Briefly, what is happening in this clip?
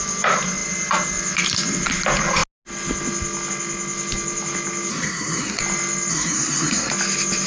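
Steady electrical hum.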